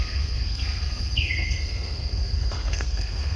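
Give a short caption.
Tree-canopy ambience: a steady high-pitched insect drone.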